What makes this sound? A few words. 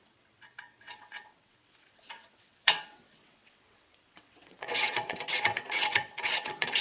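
ratchet wrench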